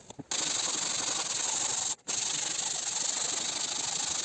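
Hand sanding of cured epoxy and fiberglass on the inside of a plywood canoe hull with a small sanding pad: a steady rubbing hiss that starts about half a second in and breaks off briefly near the middle.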